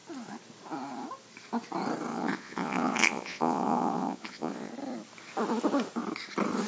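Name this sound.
dog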